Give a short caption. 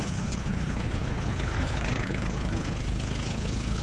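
Racing kart engine running hard at speed on track, heard onboard, its note rising and falling with throttle through the corners.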